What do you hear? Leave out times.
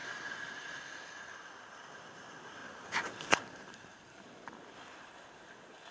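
Skis or board edges hissing and scraping over groomed snow on a fast downhill run.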